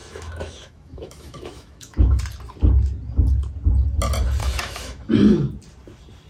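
Close-miked eating sounds: chewing with small clicks, low thumps, and a sucking slurp off the chopsticks about three and a half seconds in, then a short burp that drops in pitch.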